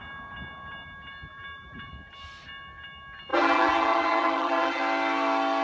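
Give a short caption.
BNSF SD70ACe diesel locomotive's air horn.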